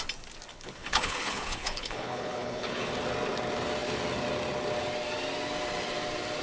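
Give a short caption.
Winch motor running steadily as it pays out a little cable to lower the truck down the slope.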